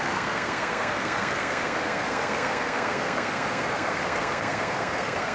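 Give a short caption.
Steady heavy rain: a dense, even hiss that holds the same level throughout.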